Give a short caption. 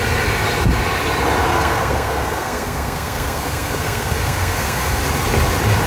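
Steady low outdoor background rumble.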